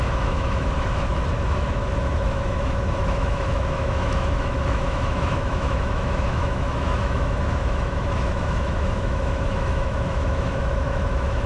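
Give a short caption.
Semi truck driving at a steady speed: a constant low engine and road rumble with a steady hum on top.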